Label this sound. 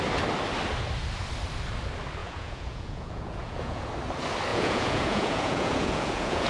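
waves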